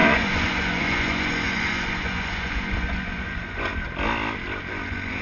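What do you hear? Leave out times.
Dirt bike engine on a motocross track, revving up and falling back over and over as the rider accelerates and rolls off, over a heavy low rumble.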